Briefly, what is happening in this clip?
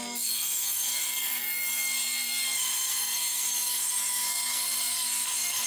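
Table saw cutting through a sheet of plywood.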